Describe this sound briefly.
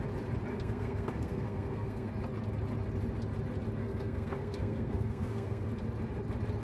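Engine of a moving road vehicle heard from inside while riding, running as a steady drone whose pitch creeps slightly upward.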